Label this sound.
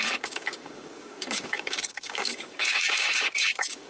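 sewing machine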